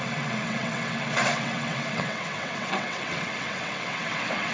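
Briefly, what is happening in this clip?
Valtra T193H tractor's six-cylinder diesel running with a McHale V660 round baler in tow.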